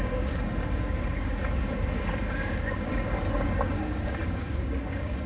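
Steady harbour-side outdoor ambience, mostly a low rumble, with a faint short rising whistle about two and a half seconds in.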